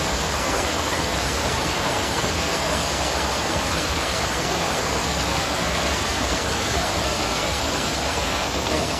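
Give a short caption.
Water pouring steadily over the concrete walls of stepped trout-farm tanks and splashing into the tanks below: a constant rushing sound.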